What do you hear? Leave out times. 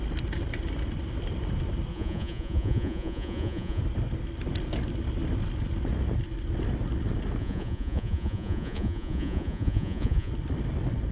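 Steady wind noise rushing over the microphone of a moving bicycle, a constant low rumble with no breaks.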